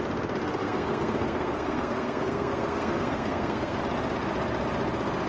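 Diesel train engine running steadily, a constant low drone that neither rises nor falls.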